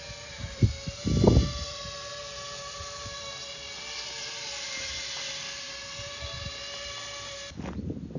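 Multirotor drone hovering, its propellers giving a steady even-pitched whine. Two loud low rumbles, like wind hitting the microphone, come about a half and one seconds in, and the whine cuts off suddenly near the end.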